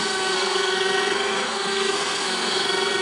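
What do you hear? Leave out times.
Electric winch motor of a remote-controlled truck-bed crane running steadily as it pays out cable to lower a kayak.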